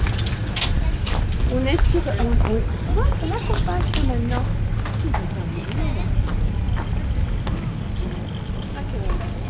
Soundscapes > Urban
Subject : Walkthrough of the newly built bridge walk connecting Pratgraussal and the Cathedral. Going from the northern side to the cathedral side. Date YMD : 2025 06 09 (Monday) 10h47 Location : Pratgraussal Albi 81000 Tarn Occitanie France. Outdoors Hardware : Tascam FR-AV2, Soundman OKM1 Binaural in ear microphones. Weather : Clear sky 24°c ish, little to no wind. Processing : Trimmed in Audacity. Probably a 40hz 12db per octave HPF applied. (Check metadata) Notes : That day, there was a triathlon going on.